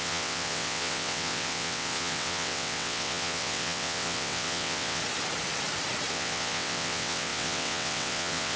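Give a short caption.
Small mesothermal spring waterfall: many thin streams of water spilling down a mossy rock face and splashing into a shallow pool, a steady hiss of falling and splashing water.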